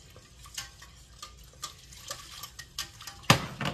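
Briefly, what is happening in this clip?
Wire whisk stirring chicken stock into a roux in a stainless steel pot, with irregular clinks and clicks as the whisk strikes the sides and bottom of the pot.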